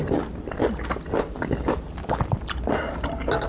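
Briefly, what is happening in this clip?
Wooden spoon scraping and clicking against a large aluminium bowl as the last of the ramen broth and bits are scooped out, with slurping of the broth from the spoon in between.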